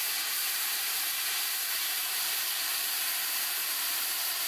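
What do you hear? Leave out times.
Steam locomotive SECR C Class 0-6-0 No. 592 standing with steam up, giving a loud, steady hiss of escaping steam.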